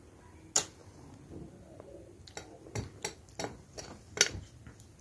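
Light metallic clinks of a steel spoon against a stainless steel plate as a toddler eats: one sharp clink about half a second in, then a quick run of clinks in the second half, the loudest near the end.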